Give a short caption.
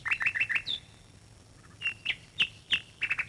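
Birds chirping.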